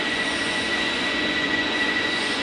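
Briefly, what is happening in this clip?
Micron WF51D milling machine running under power, its motors giving a steady mechanical hum.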